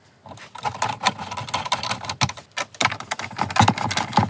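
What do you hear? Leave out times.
Hand screwdriver driving screws into the plastic housing of an LED moving-head light.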